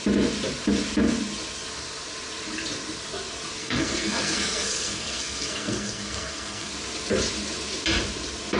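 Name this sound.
water tap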